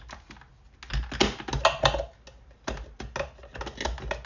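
Plastic parts of an electric mini chopper clicking and knocking as it is handled and set up on a countertop: an irregular run of clicks and clatters, with the motor not running.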